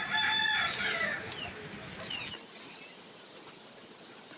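A rooster crowing faintly once, for about a second and a half, then near silence with a few faint, short bird chirps.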